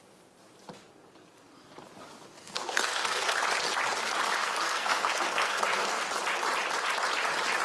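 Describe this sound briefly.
A short hush.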